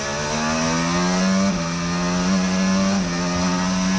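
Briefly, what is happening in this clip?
IndyCar's Honda 2.2-litre twin-turbo V6 at racing speed, heard from the onboard camera. The pitch climbs with each acceleration and steps down through downshifts under braking, several times as the car works through the corners.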